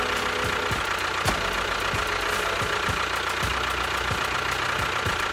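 Tractor engine running steadily, with low, regular knocks a little under twice a second over a constant hum.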